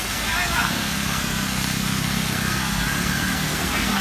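Splash-pad fountain jets spraying with a steady hiss, with children's high voices calling out briefly. From about a second in, a low vehicle rumble rises underneath.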